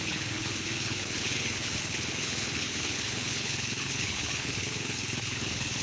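Small motorcycle engine running steadily on the move, under a loud, even hiss of rain and wind.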